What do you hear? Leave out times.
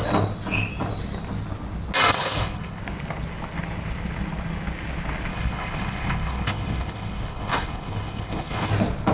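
A metal ladle clinking and scraping against a stainless steel saucepan as milk is stirred for kheer, in many short irregular strokes.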